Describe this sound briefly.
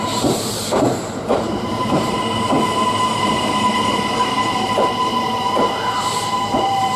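Kintetsu 80000 series Hinotori electric train rolling slowly through the station, its wheels clicking and knocking irregularly over rail joints.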